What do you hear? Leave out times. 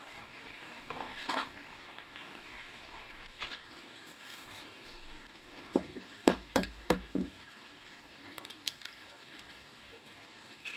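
A steady sizzling hiss with scattered sharp clinks and knocks, the sound of food frying in a pan while being stirred with a utensil.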